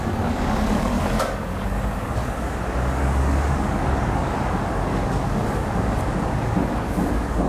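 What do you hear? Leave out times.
Street construction site ambience: a steady rumble of engines and traffic.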